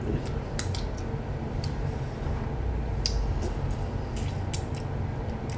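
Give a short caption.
Shellfish shells being cracked and picked apart by hand, giving scattered sharp cracks and clicks.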